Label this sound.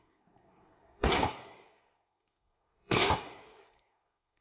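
pistol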